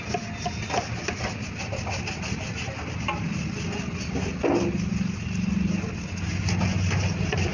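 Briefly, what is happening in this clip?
A rag scrubbing over the outside of a wet steel diesel tank from a TATA 709 truck.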